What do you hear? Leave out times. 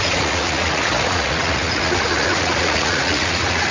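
Small sea waves lapping and washing over a shallow shore, a steady rushing with a low rumble under it and a few faint clicks.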